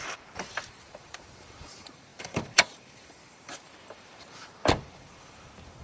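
Driver's door of a BMW E39 5 Series being opened, with sharp latch clicks as the bonnet release inside is worked (the loudest near two and a half seconds in), then the door shut with a solid thump about four and a half seconds in.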